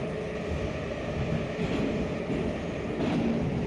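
81-725.1 'Baltiets' metro train running between stations, heard from inside the car: a continuous rumble of wheels on rail with a steady underlying hum. The rumble gets briefly louder about three seconds in.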